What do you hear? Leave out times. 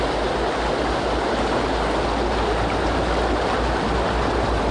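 Steady rush of a small river's flowing water.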